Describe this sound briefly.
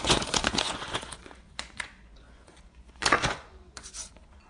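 Rustling and crackling handling noise close to a phone's microphone, coming in irregular bursts.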